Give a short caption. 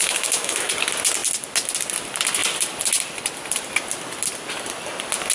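Crisp crinkling and tearing of fresh cassava leaves being picked and torn by hand, in irregular bursts of sharp rustles.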